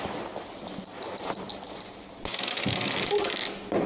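A small die thrown onto a wooden tabletop during a board game: one sharp click about halfway through, with a few lighter taps and clicks around it.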